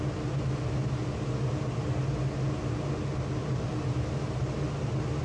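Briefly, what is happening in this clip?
Ship's machinery running with a loud, steady drone: a low hum with a few fixed tones over an even roar, unchanging throughout.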